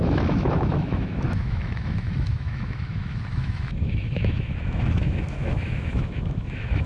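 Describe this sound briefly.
Wind buffeting the microphone of a camera on a moving road bike, a loud, low rumbling noise.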